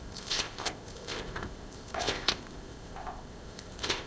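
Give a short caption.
Pages being turned.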